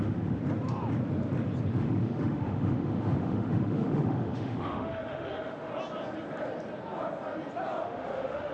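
Football stadium crowd: a steady din of many voices from the stands, with individual shouts or chanting rising above it from about halfway through.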